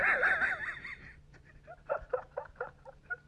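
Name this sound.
laughter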